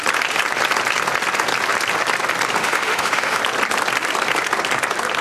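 Hall audience applauding: dense, steady clapping from many hands that begins sharply and dies away at the end.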